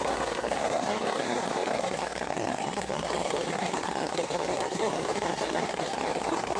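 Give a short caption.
A 26-metre fireworks string hung beneath a festival balloon is firing off, a loud, dense, unbroken crackle of firecrackers.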